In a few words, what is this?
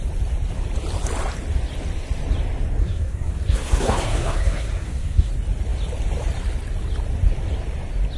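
sea waves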